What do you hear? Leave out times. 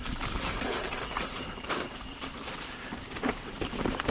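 Yeti SB150 full-suspension mountain bike riding a rough dirt trail: tyres on dirt and a steady clatter of irregular knocks and rattles as the bike jolts over roots and rocks, with wind rumbling on the action-camera microphone.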